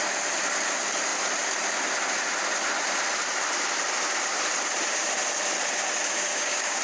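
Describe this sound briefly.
1937 Sunshine Auto-Harvester running steadily while harvesting wheat: its engine and the rattle of its cutting and threshing machinery.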